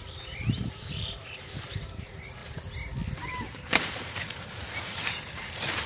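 Small birds chirping over a steady high-pitched drone. About halfway through the drone stops and grass and leaves rustle, with sharp snaps as Malabar spinach stems are picked and cut by hand; the loudest snap comes about three and a half seconds in.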